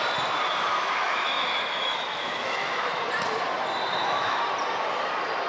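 Loud, echoing din of a busy volleyball gym: many overlapping voices, with a few sharp hits of the ball.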